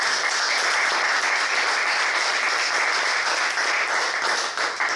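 Audience applauding: many people clapping in a dense, even patter that starts all at once and dies away near the end.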